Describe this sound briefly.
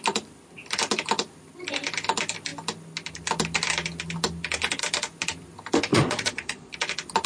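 Typing on an Apple IIe keyboard, slightly sped up: rapid runs of key clicks in bursts separated by short pauses.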